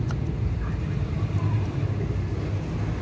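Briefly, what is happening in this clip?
Steady low rumble of a vehicle engine running, with a few faint light clicks as the compressor's clutch coil is worked loose by hand.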